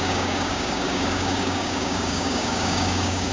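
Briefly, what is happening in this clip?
EMD GP38-2 diesel-electric locomotive, its 16-cylinder two-stroke engine running as it draws closer at the head of a freight train: a steady low drone that grows slowly louder.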